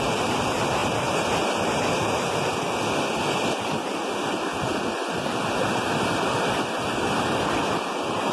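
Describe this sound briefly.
Muddy floodwater rushing and churning white over rocks, swollen after heavy rain. It makes a steady, unbroken rushing noise.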